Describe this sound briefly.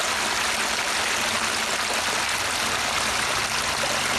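A small cascade in a shallow stream, water spilling in many thin streams over a rock ledge and splashing onto mossy rocks below. It makes a steady, unbroken rushing splash, mostly high-pitched.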